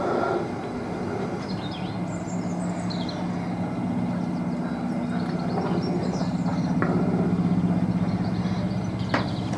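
Great spotted woodpecker chiselling out a nest hole, its bill striking the wood in a few single sharp knocks, one about seven seconds in and a louder one near the end. Small birds chirp in the background over a steady low hum.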